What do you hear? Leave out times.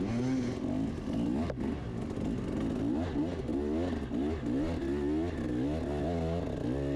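Dirt bike engine ridden hard along a trail, its pitch rising and falling again and again as the rider works the throttle and gears.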